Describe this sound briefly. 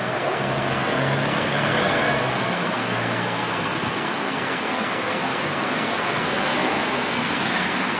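Town street ambience on wet roads.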